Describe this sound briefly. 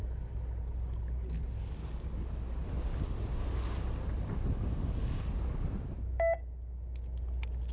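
A fishing boat's engine running with a steady low hum.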